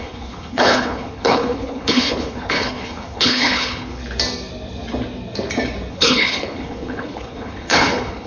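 Metal ladle knocking and scraping against a metal wok while stirring cooked meat: about a dozen sharp clanks at irregular intervals, each ringing briefly.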